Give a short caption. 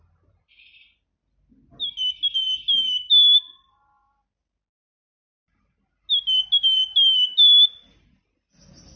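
A caged flamboyan (Horsfield's babbler) singing.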